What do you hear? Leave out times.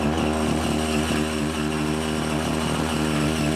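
Ching Yee CY80 mini power tiller's small petrol engine running steadily under load, its rotary tines churning loose red clay.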